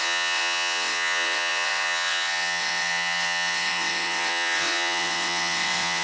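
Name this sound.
small motor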